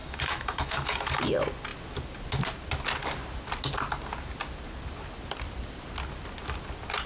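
Computer keyboard keystrokes: irregular clicks in short runs as a line of code is typed.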